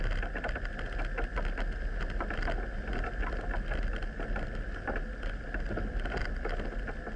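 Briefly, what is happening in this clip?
Vehicle driving slowly along a muddy, rutted forest track, heard from an onboard camera: steady engine and tyre noise with a constant hum, a deep rumble and continual crackling.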